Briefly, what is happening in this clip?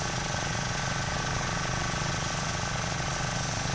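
Engine of a Rotakt walk-behind rototiller running steadily while tilling soil, an unbroken machine drone that holds the same level and pitch throughout.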